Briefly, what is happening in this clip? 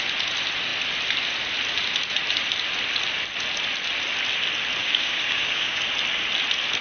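Heavy rain falling on wet concrete and puddles: a steady hiss of drops.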